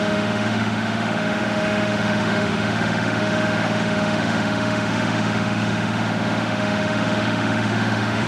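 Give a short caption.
Cummins 220 diesel engine of a four-axle truck-mounted Lima 65-T cable shovel, running at a steady, even speed as the machine drives along slowly.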